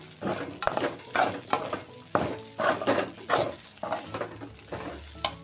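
Metal spatula stirring and scraping poha against a metal kadhai in a quick, irregular run of strokes, with the frying sizzle underneath.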